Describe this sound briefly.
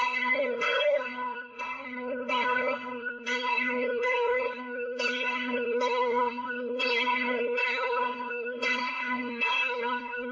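Church bell rung by hand with a rope, calling the faithful to Mass.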